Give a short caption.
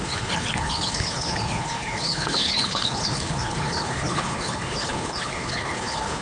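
Birds chirping over the steady whine of a distant twin-engine jet airliner's engines spooling up for take-off, the whine slowly rising in pitch above a low rumble.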